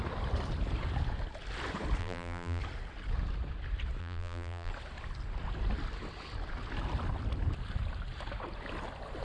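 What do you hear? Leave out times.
Wind buffeting a GoPro's microphone in a low, steady rumble, with choppy water slapping against a playboat kayak's hull and paddle blades splashing in irregular strokes.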